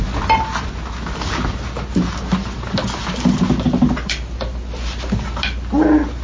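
Young labradoodle puppies at play: scattered patter of small paws and light knocks against plastic toys, with a couple of brief high puppy whimpers or yips, one about half a second in and one near the end.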